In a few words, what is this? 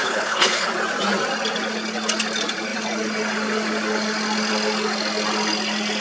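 vehicle engine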